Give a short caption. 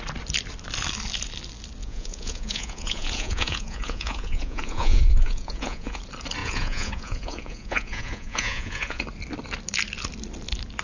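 Close-miked biting and chewing of crispy BBQ Golden Olive fried chicken, the batter crust crackling and crunching with each bite and chew.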